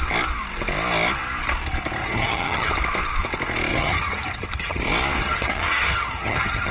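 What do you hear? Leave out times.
Trials motorcycle engine running and revving unevenly as the bike is ridden over rough, rocky ground, heard close up from a helmet-mounted camera.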